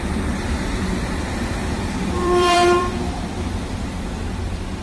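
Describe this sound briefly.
Pair of Indian Railways electric locomotives hauling a freight train past at close range: a steady rumble of wheels on rail.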